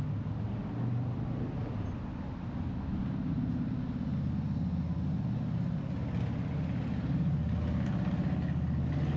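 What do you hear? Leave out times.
Motor vehicle engines running close by on a town street, loud and steady, with pitch that wavers up and down.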